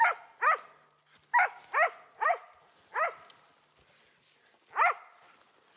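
West Siberian Laika barking at a bear it has treed: about seven sharp barks in uneven bunches, with a gap of nearly two seconds before the last one.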